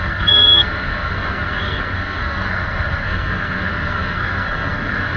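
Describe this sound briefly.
Motorcycle engine running steadily while riding at speed, with a steady rush of road and wind noise.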